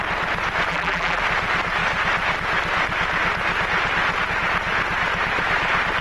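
Theatre audience applauding in a dense, steady clapping, with a low hum underneath.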